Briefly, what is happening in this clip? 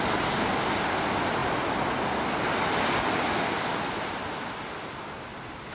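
Sea surf and wind.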